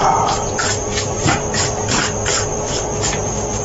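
A deck of playing cards being shuffled by hand: a short rustle followed by soft, irregular clicks of the cards.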